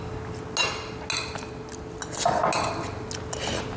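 Metal spoons clinking against ceramic bowls and plates while eating: several sharp clinks, the loudest about a second in, with a faint steady hum underneath.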